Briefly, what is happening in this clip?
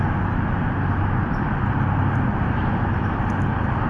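Steady low rumble like distant road traffic, with a constant low hum from the outdoor nest-camera microphone.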